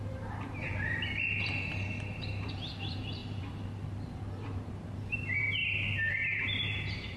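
Small birds chirping in two bouts of quick high notes, the first starting about a second in, the second around five seconds in.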